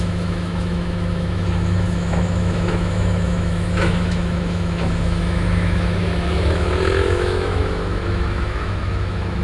Construction site, Excavator, Traffic sound
Taoyuan City, Taiwan